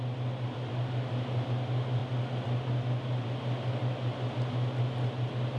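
Steady low mechanical hum under an even rushing noise, unchanging throughout.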